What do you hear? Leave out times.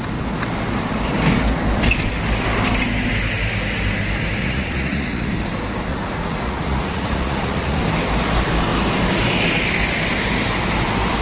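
Traffic on an elevated busway.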